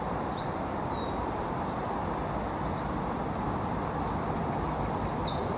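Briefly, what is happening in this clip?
Outdoor ambience of small birds chirping over a steady background hum of road traffic.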